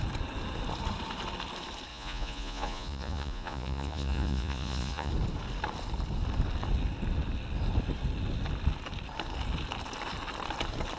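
Mountain bike rolling down a dirt and gravel singletrack: tyre noise on the trail, heavy wind buffeting on the microphone, and scattered clicks and rattles from the bike and loose stones.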